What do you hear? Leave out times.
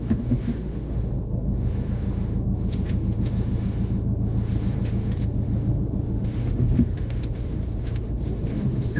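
Car engine and road noise heard from inside a moving car: a steady low hum.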